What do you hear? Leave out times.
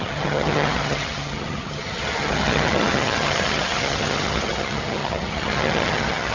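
Small waves breaking and washing up a shingle beach.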